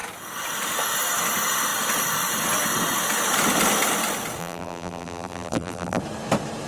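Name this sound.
steam waggon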